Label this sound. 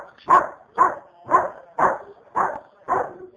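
dog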